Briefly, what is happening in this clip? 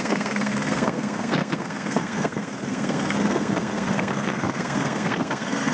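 Eurocopter AS550 Fennec helicopter's turbine engine and main rotor running steadily at takeoff power as it lifts off and climbs away.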